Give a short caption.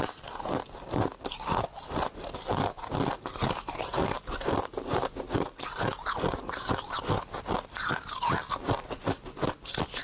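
Close-up crunching and chewing of a mouthful of freezer frost.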